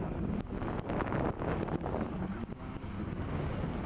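Wind buffeting the microphone in a loud, gusty rumble, over the rush of water along the hull of a sailboat heeled under sail.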